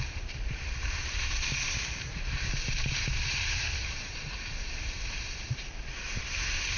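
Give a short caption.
Skis hissing and scraping across snow through a run of turns, each turn a swell of hiss, over wind rumbling on the camera's microphone.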